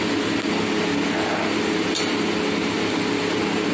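Steady background hum in a kitchen, with one sharp metallic clink, a spoon or ladle against the curry pan, about two seconds in and a fainter tick earlier.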